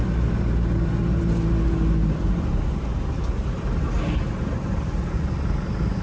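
A 2002 Toyota Qualis being driven, with engine and road noise. A steady engine hum gives way to an even rumble about two seconds in.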